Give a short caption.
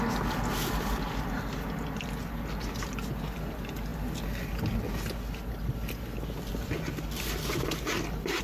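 Close-up eating noises.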